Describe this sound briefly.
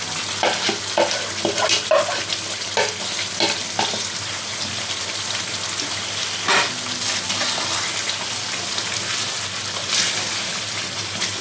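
Masala gravy sizzling in a nonstick pan as boiled baby potatoes are added and stirred in with a spatula.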